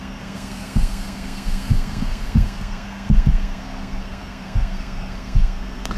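Irregular soft, dull thumps, about eight of them and all deep in pitch, over a steady low electrical hum.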